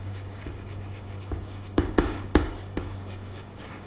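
Chalk writing on a chalkboard: faint scratching with sharp taps as the chalk strikes the board, three close together about two seconds in, over a steady low hum.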